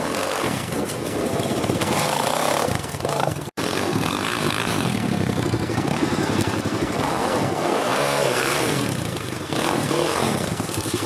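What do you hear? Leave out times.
Arctic Cat DVX 400 quad's single-cylinder four-stroke engine revving hard, rising and falling in pitch as it is ridden.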